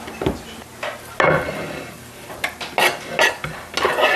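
Kitchen knife clacking and scraping on a wooden cutting board, a string of separate sharp knocks, as diced bacon is scraped off the board into a cast-iron skillet.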